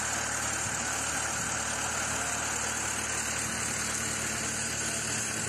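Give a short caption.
Horizontal directional drilling rig's turbocharged diesel engine idling steadily.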